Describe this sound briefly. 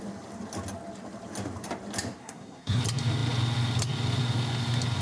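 Hotpoint dishwasher filling with water.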